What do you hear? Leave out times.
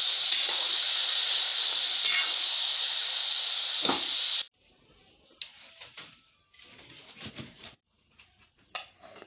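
Chopped onions and tomatoes frying in a hot metal pan: a loud, steady sizzle with a few sudden short breaks, while a metal spoon stirs them.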